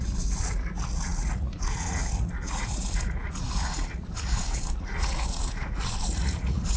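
Horses standing and stepping in a shallow, slush-filled icy river: water splashing and sloshing around their legs in repeated surges, over a steady low rumble that stops near the end.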